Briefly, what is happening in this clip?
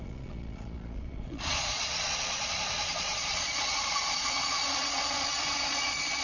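Makita DPB184 18V cordless band saw cutting through a square steel tube held in a vise.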